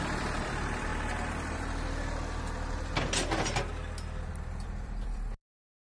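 Massey Ferguson 241 tractor's 42 hp diesel engine running steadily while pulling a land leveller, with a few short rattles a little past halfway. The sound cuts off abruptly near the end.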